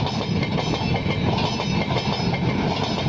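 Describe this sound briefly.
A passenger train of red-and-grey LHB coaches passing close by: a steady rush of wheels on rail with a regular clickety-clack from the wheels over rail joints.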